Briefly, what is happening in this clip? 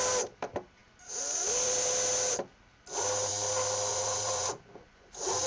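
fischertechnik power motors (small geared DC motors) whirring in about eight short runs, switched on and off by a joystick.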